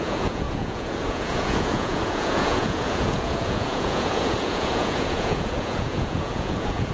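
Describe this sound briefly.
Small surf washing in and out over shallow water at the water's edge, with wind buffeting the phone microphone.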